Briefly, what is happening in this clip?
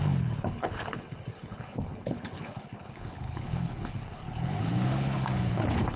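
Honda Amaze sedan's engine revving up and falling back in repeated swells as it crawls over a rocky track.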